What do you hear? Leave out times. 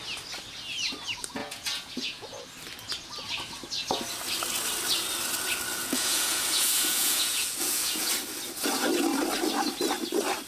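A wooden stirrer scraping and stirring a thick seasoning paste in a large aluminium pot over a fire, coming in bouts of loud scraping over a steady hiss of frying.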